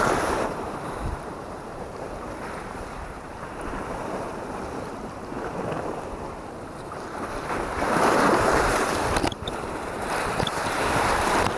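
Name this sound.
waves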